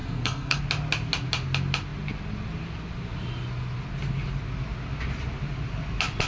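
Knife chopping papaya on a plastic cutting board: sharp knocks of the blade on the board, about three to four a second, thinning out in the middle and quickening again near the end, over a steady low hum.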